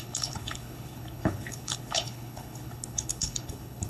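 Silicone spatula mashing ripe bananas in a glass bowl: faint, irregular wet squishes with light taps of the spatula against the glass.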